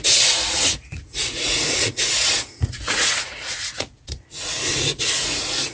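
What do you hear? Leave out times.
Handheld sanding file rubbing across a manila file folder, scuffing its taped score lines. It goes in uneven passes of rough scraping with several short pauses.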